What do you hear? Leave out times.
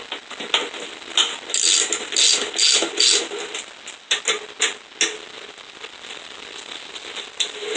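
Hand ratchet wrench clicking in short bursts of strokes as intake manifold bolts are snugged down.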